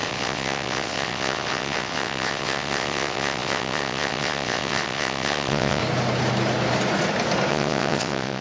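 Tank's diesel engine running with its tracks clattering steadily. About five and a half seconds in, the engine note shifts and grows louder.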